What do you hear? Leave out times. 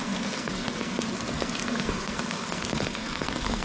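Rain falling steadily.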